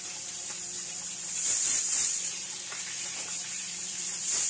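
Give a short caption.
Fish frying in hot oil in a pan, sizzling steadily.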